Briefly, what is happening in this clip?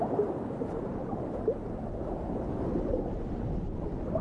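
Underwater ambience: a low, murky rush of water with a few brief squeaky glides.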